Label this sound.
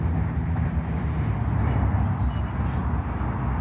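censor bleep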